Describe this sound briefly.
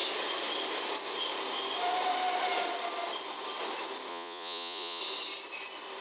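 KiHa 40-series diesel railcars running into a station, their wheels and brakes squealing in several high tones over the rumble of engines and wheels.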